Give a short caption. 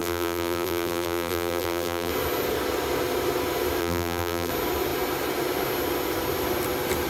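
Spindle of a 4-axis CNC router running with a steady whine as its long thin bit cuts a block of polystyrene foam turning on the rotary axis.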